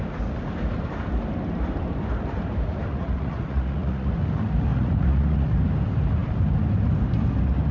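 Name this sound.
roller coaster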